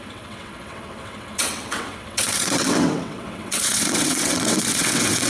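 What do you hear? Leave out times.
Wire-feed (MIG/MAG) welding arc burning gasless flux-cored wire without shielding gas.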